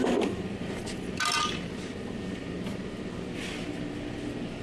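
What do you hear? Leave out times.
Metallic clinks and knocks of hand work inside a car door with its trim panel off.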